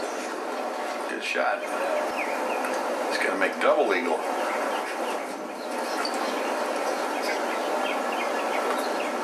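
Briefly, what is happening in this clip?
Golf tournament gallery at a tee. A steady outdoor crowd hum runs underneath.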